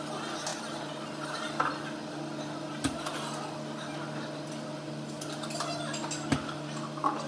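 Cups and utensils clinking and knocking now and then as drinks are made at a café counter, over a steady machine hum. The sound drops out briefly near the start.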